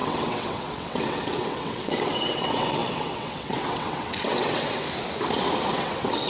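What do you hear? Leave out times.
Indoor tennis rally.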